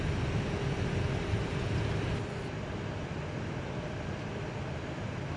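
Cockpit noise of an Airbus A320 slowing on the runway after touchdown: a steady rumble of engines and wheels. A level hum stops and the noise eases a little about halfway through.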